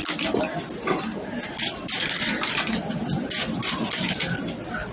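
Hand-pump spray bottle spritzing water onto hair and scalp: several short hissing sprays, irregularly spaced, with faint rustling of hair between them.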